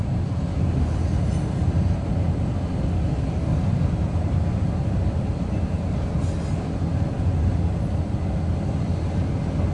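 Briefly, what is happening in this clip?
Steady low rumble of a Union Pacific double-stack intermodal train rolling across an elevated steel bridge, with a few faint clicks.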